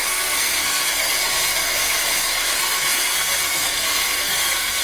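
Cordless drill running a wire brush wheel against a cast iron skillet, scouring off the old seasoning and rust: a steady motor whine under a harsh wire-on-iron scrubbing.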